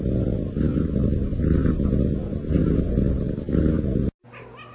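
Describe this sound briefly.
Domestic cat purring loudly and continuously, a dense low rumble close to the microphone.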